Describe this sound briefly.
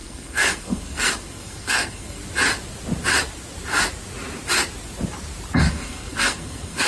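A woman's rapid, forceful Kapalabhati breathing.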